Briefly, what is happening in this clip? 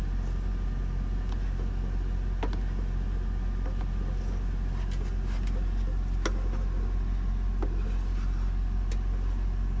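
Steady low hum of a semi-truck's diesel engine idling, heard from inside the cab. A spoon scraping and tapping in a metal saucepan makes occasional light clicks.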